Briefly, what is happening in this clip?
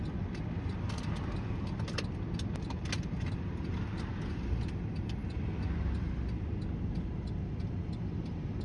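Steady low rumble of a car on the road, heard from inside, mixed with the rotor and turbine engines of a Boeing AH-64 Apache helicopter hovering low as it comes in to land.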